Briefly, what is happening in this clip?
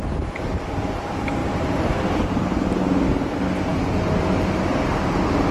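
Airbus A320 jet engines running as the airliner rolls along the runway after touchdown: a loud, steady rumble with a low hum that swells and eases.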